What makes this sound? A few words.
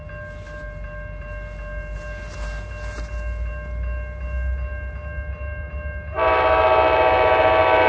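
train horn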